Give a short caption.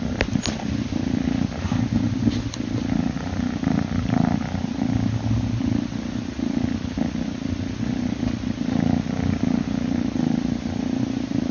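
Kitten purring steadily and softly. A few sharp clicks cut through the purr.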